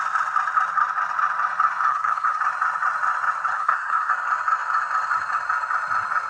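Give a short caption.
HO scale model freight train rolling along the track: a steady scraping rattle of small metal wheels on the rails, with the model diesel locomotive's motor and gears running.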